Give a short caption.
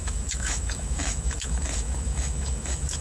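A person chewing food close to the microphone, mouth closed, with small wet mouth clicks scattered throughout.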